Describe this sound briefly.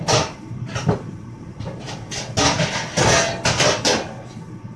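Kitchen cupboard doors and pans being knocked about while someone hunts for a cookie sheet.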